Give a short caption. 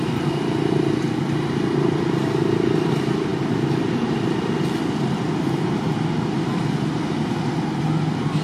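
Steady low outdoor background rumble, even throughout, with no distinct events.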